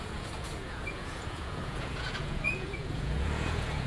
日新市場, Dali Dist., Taichung City - vendors peddling
traditional market, traffic sound, vendors peddling, Binaural recordings, Sony PCM D100+ Soundman OKM II
Taichung City, Taiwan, 19 September, 10:30